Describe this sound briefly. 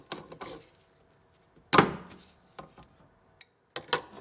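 Adjustable wrench working the threaded A/C accumulator line fittings.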